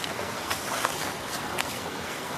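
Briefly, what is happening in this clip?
Creek water rushing over rocks, a steady even rush.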